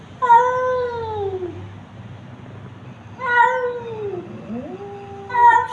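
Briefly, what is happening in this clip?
Cat yowling in a threat standoff between cats: three or four long, wavering calls that slide down or up in pitch.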